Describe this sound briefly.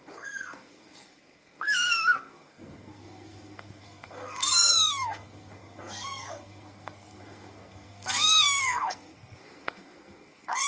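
Three-week-old kitten mewing.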